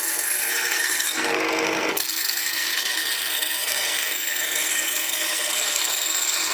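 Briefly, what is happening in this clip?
Scroll saw running steadily as its thin blade cuts a sheet of soft wood.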